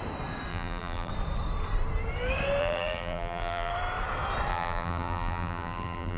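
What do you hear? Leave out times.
Porsche 99X Electric Formula E car's electric drivetrain whining at speed over tyre and wind noise, rising in pitch as it accelerates.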